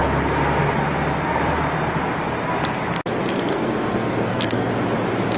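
Steady hum and whir of a JR 205-series electric commuter train standing at the station platform. The sound drops out for an instant about three seconds in.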